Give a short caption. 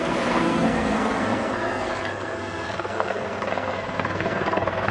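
CH-146 Griffon twin-turbine helicopter flying low past, its main rotor beating steadily over the engine noise.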